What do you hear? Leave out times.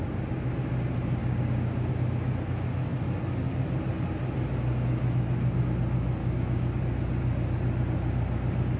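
A vehicle engine idling, a steady low drone.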